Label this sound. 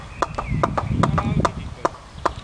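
knocking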